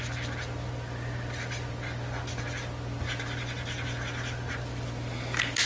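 Felt-tip marker rubbing on paper in short, faint, scratchy strokes while colouring in. A few sharp clicks near the end are the loudest sounds.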